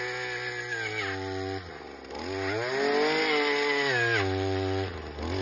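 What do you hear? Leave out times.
Gas-powered one-man earth auger's small two-stroke engine running hard as the spiral bit bores into the soil, its pitch sagging and picking up again several times as the throttle is eased and reopened.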